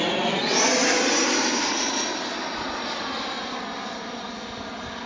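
Electric ducted fan of a Skymaster RC jet (Taiwan Tornado 120 mm fan unit) whining in flight. Its pitch jumps sharply higher about half a second in, then it slowly fades as the jet moves away.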